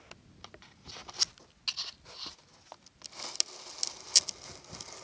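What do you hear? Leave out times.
Nylon jacket fabric rustling and crinkling in irregular bursts, with scattered sharp crackles.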